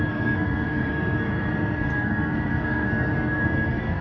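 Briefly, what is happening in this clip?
Cabin noise of an Airbus A320-232 climbing after take-off, its IAE V2500 engines at climb power: a steady rush with several steady whining tones on top, one high and one lower.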